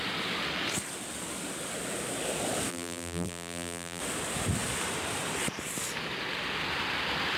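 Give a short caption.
A shallow rocky stream rushing over stones, a steady wash of water.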